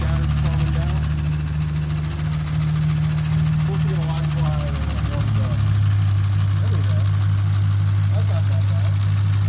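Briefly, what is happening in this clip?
BMW N54 twin-turbo inline-six idling after a cold start, breathing through open cone air filters on its upgraded turbos.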